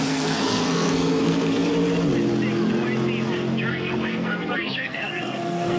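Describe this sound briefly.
Drag-racing car engines running loud down a drag strip.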